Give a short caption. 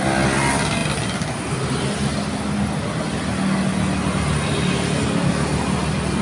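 City road traffic.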